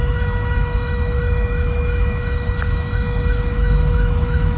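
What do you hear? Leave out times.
Alarm siren sounding steadily.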